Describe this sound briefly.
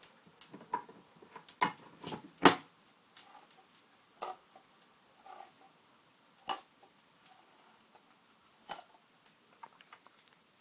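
Scattered knocks, clinks and rattles of tins and kitchen utensils being handled on a kitchen counter.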